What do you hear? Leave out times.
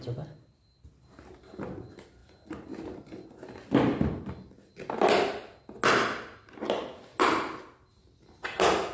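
Hose and cordless pressure-washer gun being packed into a Miniko hard plastic carrying case: handling noise and light plastic knocks.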